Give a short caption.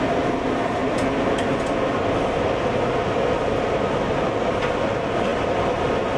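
Steady rumbling noise of a moving vehicle.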